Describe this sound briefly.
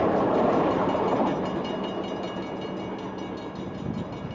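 Locomotive air horn sounding a series of long blasts for a grade crossing as the train approaches, the last blast dropping in pitch as the locomotive passes.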